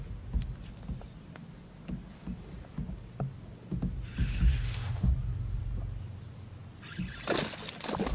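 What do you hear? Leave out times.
Water splashing and sloshing around a kayak in several short bursts, the later ones from a hooked bass thrashing at the surface next to the boat.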